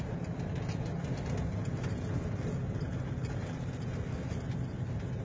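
Car engine and road noise heard from inside the cabin while driving, a steady deep rumble.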